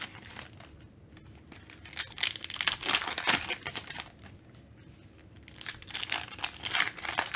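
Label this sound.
foil wrapper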